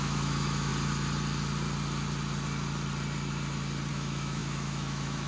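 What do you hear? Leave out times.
Portable band sawmill running steadily, its blade cutting lengthwise through a log.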